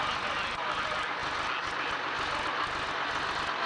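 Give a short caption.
A heavy vintage lorry runs as it drives slowly past, with indistinct voices.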